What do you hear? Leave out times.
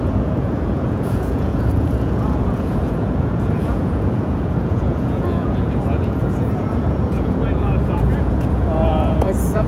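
Busy city street: steady traffic and passersby throughout.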